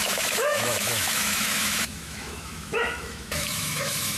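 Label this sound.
sizzling wok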